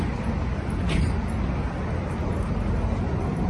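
Steady city street traffic noise, with passing cars. A brief sharp knock about a second in is the loudest sound.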